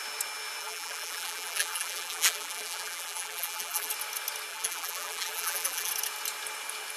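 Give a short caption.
Scattered clicks and light metal taps of hand tools and parts being handled on a riding-mower engine, some coming in quick short clusters, over a faint steady hiss.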